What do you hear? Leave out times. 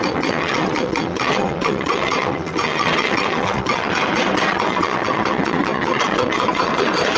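Excavator working.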